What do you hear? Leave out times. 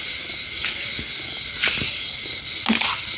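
Night insects chirping in a steady, evenly pulsing high trill. A few thumps and rustles break in.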